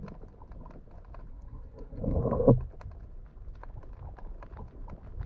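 Underwater ambience: a steady crackle of scattered sharp clicks, with a brief louder rush of noise about two and a half seconds in.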